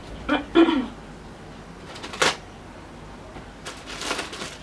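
Plastic wrapping on a cardboard box being picked at and pulled by hand: rustling and crinkling, with one sharp crackle about two and a half seconds in and a cluster of rustles near the end. A short voice sound, without words, comes about a second in.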